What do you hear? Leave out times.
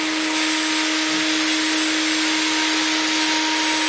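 A 6040 CNC router spindle runs at a steady high speed, humming with a held tone, while its fine bit cuts into wood with a continuous rasping hiss.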